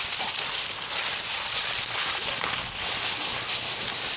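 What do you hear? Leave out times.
Dry fallen leaves rustling and crackling continuously as dogs run and play through them on a leaf-covered lawn.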